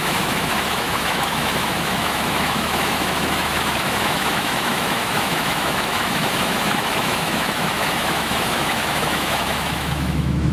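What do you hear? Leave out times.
Muddy water gushing out of large pump discharge hoses into a canal in a heavy, steady rush.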